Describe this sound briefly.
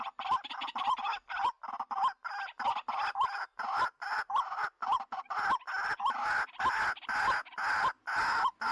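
White-breasted waterhen calling.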